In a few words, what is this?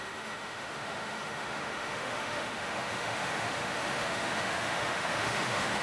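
tractor engine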